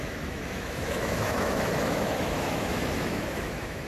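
Small surf breaking and washing up a sandy beach. The rush of water swells about a second in and eases off near the end, over a low rumble of wind on the microphone.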